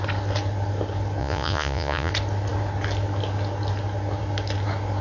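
Close-up eating sounds of instant noodles: irregular wet mouth smacks and clicks from slurping and chewing, with a stronger slurp about two seconds in. A steady low hum runs underneath.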